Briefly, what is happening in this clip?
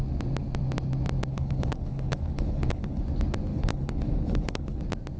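CTA 2600-series rapid-transit car running at speed.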